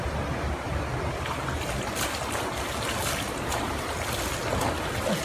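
Shallow river water running steadily, with short splashes about halfway through and on from a person wading and splashing water on himself.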